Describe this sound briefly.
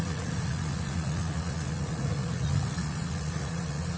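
Heavy diesel engines of an excavator and a Volvo haul truck running steadily while the excavator loads the truck, giving a continuous low hum.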